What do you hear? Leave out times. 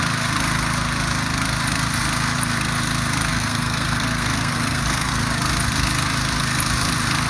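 Ruris DAC 7000 ACC2 petrol rotary tiller running steadily under load as its tines churn dry garden soil.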